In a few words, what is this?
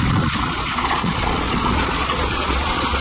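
water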